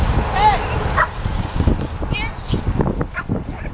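Corgi barking several times in short, high barks while running, over a low, uneven rumble.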